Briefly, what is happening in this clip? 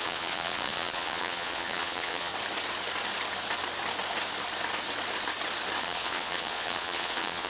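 Steady rain falling on trees and grass.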